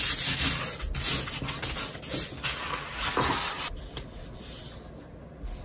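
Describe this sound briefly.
Crinkled paper rustling as a sheet is handled and smoothed flat by hand.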